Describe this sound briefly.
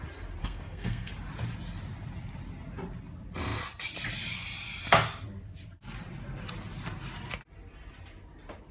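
Low steady hum inside a moving lift car.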